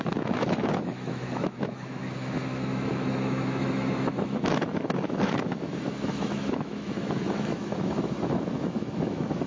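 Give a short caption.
Small motor of a Cocotaxi motor rickshaw running as it drives along, its engine note rising and falling with speed, with road noise and wind buffeting the microphone in the open cab.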